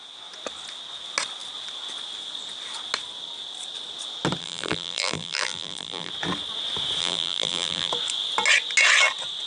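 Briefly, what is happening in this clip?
Metal utensils clinking against pots and dishes in scattered sharp taps, as food is dished out.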